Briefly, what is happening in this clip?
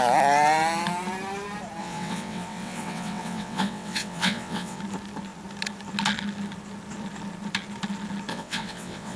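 A motor vehicle passes close by.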